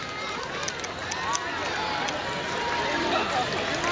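A large outdoor crowd chattering, with many voices overlapping and no single clear talker.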